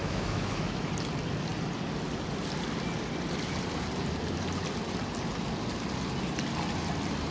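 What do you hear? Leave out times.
Boat engine running steadily with a low hum, under a wash of water and wind noise.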